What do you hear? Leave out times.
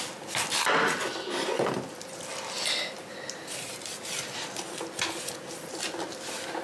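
Kitchen knife cutting and scraping through the flesh of a partly thawed frozen jackfruit on a wooden cutting board, as gloved hands pull the fruit apart. It gives a run of knocks and scrapes.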